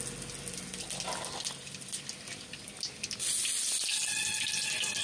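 Bay leaf and cumin seeds crackling faintly in hot oil in a kadai. About three and a half seconds in, a louder steady hiss starts, joined a moment later by a whistling tone, and fades near the end.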